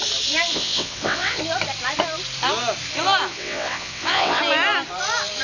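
Several people's voices in casual conversation, with a steady high hiss behind them that grows louder at the start and again near the end.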